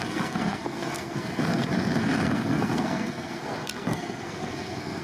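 Jeep Wrangler driving through deep snow: engine running under load with the hiss and crunch of the tyres in the snow. It grows louder about two seconds in, then fades as the Jeep moves off.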